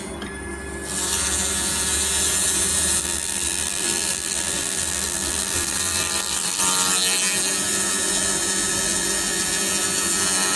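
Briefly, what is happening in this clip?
Hand-held laser cleaning system running steadily with a buzzing hiss and constant hum as it strips heat tint from a weld seam on a metal plate.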